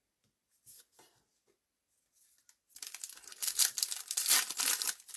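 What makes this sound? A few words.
card pack wrapper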